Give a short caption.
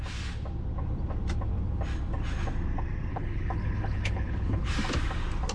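DAF lorry's diesel engine running, heard inside the cab as a steady low rumble.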